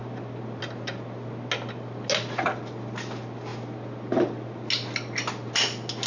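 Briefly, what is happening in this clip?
Ratchet wrench clicking on the crank bolt as it is turned to draw a new harmonic balancer onto the crankshaft.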